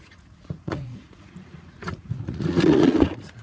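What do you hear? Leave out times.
Scattered knocks and handling noises as a pile of freshly caught mackerel is sorted and counted.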